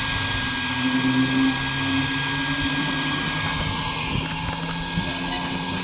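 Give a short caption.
Castle 1717 1650kv brushless motor and ESC of an 8S X-Maxx RC truck under light throttle: a steady high electric whine and hum throughout.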